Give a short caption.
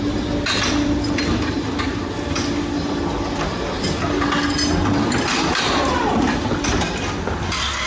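Robotic milking unit running.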